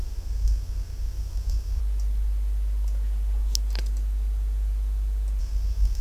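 Computer mouse clicks, scattered and faint, with two sharper ones about four seconds in and a quick cluster near the end, over a steady low hum.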